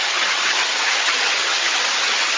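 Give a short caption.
Water running and splashing steadily down an artificial rock garden into a koi pond, an even rushing sound with no breaks.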